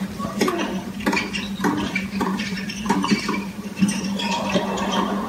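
Tennis ball strikes in a quick doubles rally, racquets hitting the ball about every half second, heard through a television speaker. A steady low hum runs underneath and stops near the end.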